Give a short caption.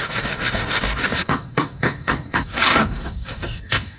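Sharp knocks of a tool on bamboo.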